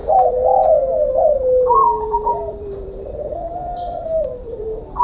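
Several caged doves cooing at once, their low gliding coos overlapping.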